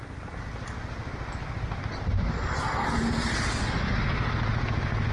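Royal Enfield Himalayan's single-cylinder engine idling with a steady low pulse, getting louder about two seconds in.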